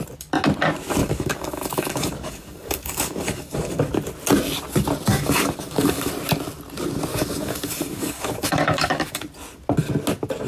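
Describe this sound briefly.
Cardboard shipping box being opened by hand: packing tape torn and peeled, with cardboard flaps scraping and rustling and irregular knocks and crinkles.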